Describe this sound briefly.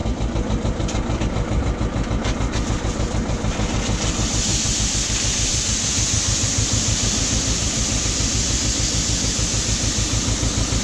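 A John Deere tractor's diesel engine running steadily, its firing beat even throughout.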